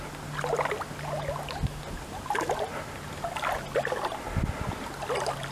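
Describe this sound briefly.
Water splashing and lapping with a paddle dipping in irregular strokes from a small paddled boat.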